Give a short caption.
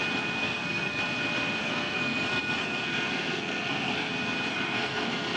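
Yak-42D's three rear-mounted turbofan engines heard from inside the passenger cabin during the climb after takeoff: a steady, loud rush with a high engine whine on top.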